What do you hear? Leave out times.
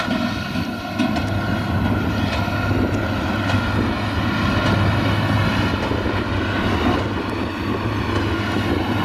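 Claas Arion tractor's diesel engine running steadily under load as it pulls a baler along a straw windrow.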